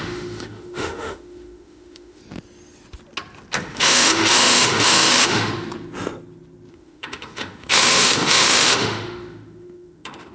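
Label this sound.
impact wrench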